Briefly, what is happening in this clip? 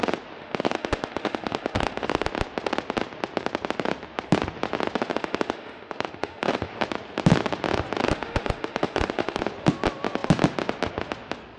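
Fireworks going off in a dense, rapid barrage of cracks and bangs.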